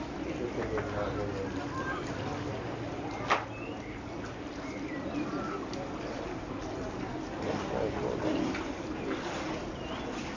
Hevitz, Hevitz Lake, Preparing the bath
Hévíz, Hungary, 27 July 2010